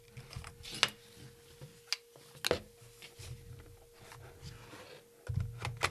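Hands working a mirrorless camera body and a large telephoto zoom lens: a few sharp plastic and metal clicks and knocks as the body is fitted onto the lens mount, over low rubbing and bumping that grows heavier near the end. A faint steady hum sits underneath.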